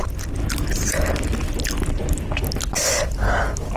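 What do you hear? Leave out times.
Fingers mixing soft, sticky boiled rice and mashed potato on a steel plate, close up: a steady run of wet squishing and small clicks, with a few louder strokes scattered through.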